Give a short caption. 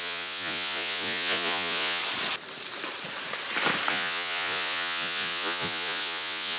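Leafy cut olive branches rustling and scraping as they are carried and dragged through grass.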